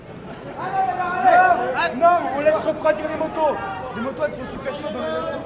Rue Gambetta, Saint-Étienne, France - St-Etienne (42000)
St-Etienne (42000)
Manifestation des "Gilets Jaunes"
quelques slogans